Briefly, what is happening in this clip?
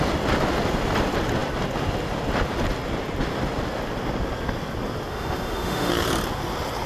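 Yamaha NMAX scooter's single-cylinder engine running at cruising speed, with wind and road noise on the bike-mounted microphone.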